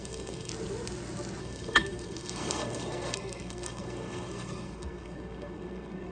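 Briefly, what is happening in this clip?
Gyoza sizzling in a hot frying pan.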